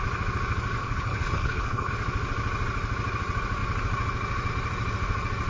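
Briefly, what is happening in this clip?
CFMoto X5 ATV engine running steadily at low speed.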